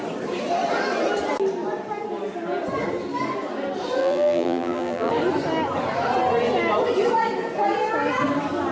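A group of young children chattering and calling out over one another, with no one voice standing out.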